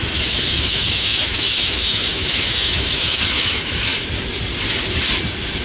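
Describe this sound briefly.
Freight train of four-axle open gondola wagons rolling steadily past. The wheels clatter over the rail joints above a constant low rumble and a high hissing squeal from wheel on rail.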